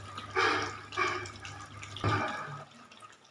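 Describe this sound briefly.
Liquid cream squeezed from a Tetra Pak carton onto beef karahi in a wok.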